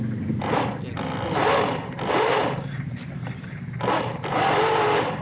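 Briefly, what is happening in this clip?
Remote-control model boat under way: the low steady drone of its DC 775 electric motor under loud, irregular rushing bursts.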